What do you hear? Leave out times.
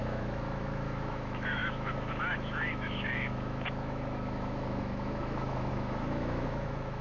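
Honda Rubicon ATV engine running at low trail speed, its pitch rising and falling gently as the throttle is worked.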